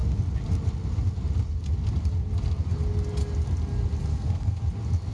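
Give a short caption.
Loud, steady low rumble inside the cabin of an Airbus A320 rolling out on the runway just after touchdown, with the ground spoilers raised. A steady engine tone runs through the rumble.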